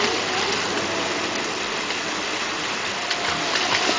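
Water pouring down a pool water slide and splashing into the pool, a steady rush.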